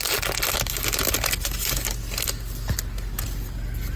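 A foil trading-card booster-pack wrapper crinkling as the cards are slid out and handled. The crackly rustling is dense for the first couple of seconds, then thins to scattered soft clicks of the cards being squared in the hand.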